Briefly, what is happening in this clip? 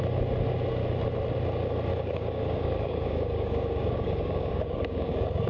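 Old motorcycle's engine running as it is ridden along, with a steady rushing noise over it; the low engine note shifts a few times.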